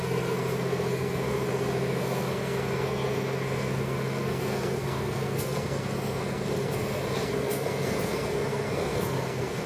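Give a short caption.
Diesel railcar running steadily along the track, heard from inside the carriage: a constant low engine drone with rail rumble.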